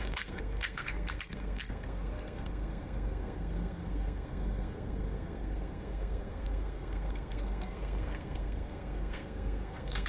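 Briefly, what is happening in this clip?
Crisp fried panipuri (fuchka) shells cracking and crunching as they are poked open and bitten, with chewing in between, from two people eating fast. The sharp crunches come in scattered clusters over a steady low hum.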